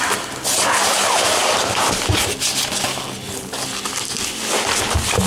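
Fabric laptop backpack rustling and scuffing as a laptop is slid into its padded compartment and the bag is closed and patted flat, with a few light knocks.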